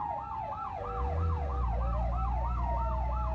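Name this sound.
siren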